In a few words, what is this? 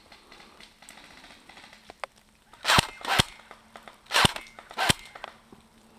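airsoft gun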